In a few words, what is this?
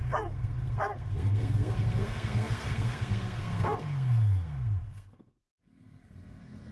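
snowmobile engine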